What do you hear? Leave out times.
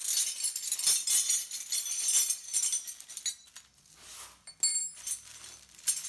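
Metal hand tools, wrenches and sockets, clinking and rattling against one another as they are rummaged through, in busy bursts with short pauses between.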